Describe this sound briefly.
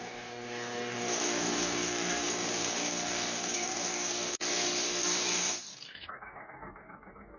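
Moulding cutter of a 3-in-1 multipurpose woodworking planer cutting a panel moulding profile into a wooden plank. The motor hums steadily.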